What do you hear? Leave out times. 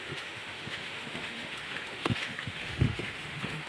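Heavy typhoon rain falling steadily.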